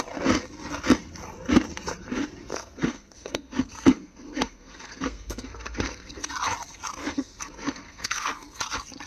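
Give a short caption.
Dry, flaky freezer frost crunching as it is scraped up and bitten: a long run of crisp crunches and crackles.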